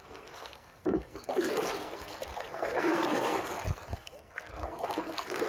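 Kayak paddle strokes in the water, the blades splashing and dripping as they dip and lift, with a sharp knock about half a second in.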